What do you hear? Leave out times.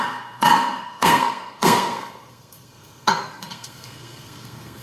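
Chinese cleaver chopping through a cooked chicken breast on a wooden chopping block.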